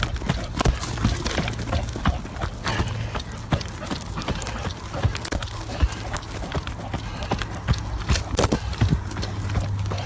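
Running footsteps on a soft dirt and bark-mulch trail: a quick run of dull thuds, about three a second, with a steady low rumble beneath.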